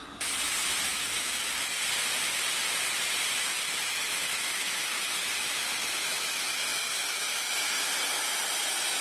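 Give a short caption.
LNER A3 Pacific steam locomotive 60103 Flying Scotsman and its coaches rolling slowly past a platform, wheels knocking over the rail joints.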